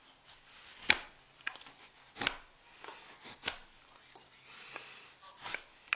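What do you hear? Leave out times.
Carving knife slicing shavings off a green-wood spoon handle.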